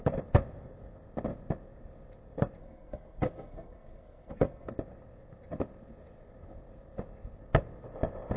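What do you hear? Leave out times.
Fireworks shells bursting.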